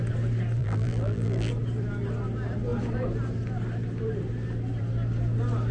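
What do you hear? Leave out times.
Indistinct voices of people walking and sitting close by, over a steady low hum.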